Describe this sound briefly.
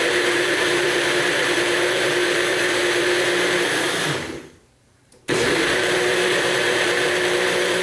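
Nutribullet blender motor running as soaked cashews and water are blended into cashew milk.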